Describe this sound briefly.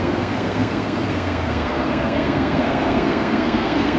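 Airbus A380-841's four Rolls-Royce Trent 970 turbofans at takeoff thrust as the airliner lifts off and climbs away.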